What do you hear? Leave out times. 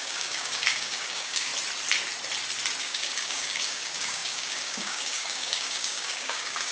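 Gentle rain falling steadily: an even hiss with scattered louder drop hits.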